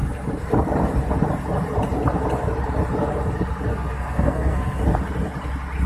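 A boat's engine running with a steady low drone, under irregular clattering and rough water washing against the hull.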